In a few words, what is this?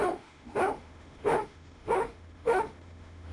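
dog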